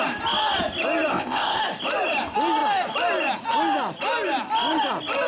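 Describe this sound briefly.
Mikoshi bearers chanting rhythmic shouts in unison as they carry the portable shrine, with hand claps keeping time among the crowd.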